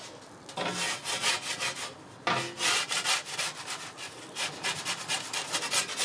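Homemade pizza paddle scraping along the stone oven floor as its blade is pushed under a pizza: a run of rasping scrapes, starting about half a second in.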